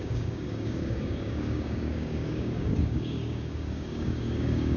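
Steady low hum of a motor vehicle engine running, with street noise.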